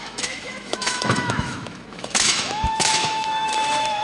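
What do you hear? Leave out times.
Steel plate armour clanking and knocking as two armoured fighters grapple in a clinch, with scattered sharp metal impacts.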